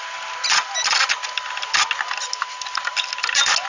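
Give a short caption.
A bench grinder winding down.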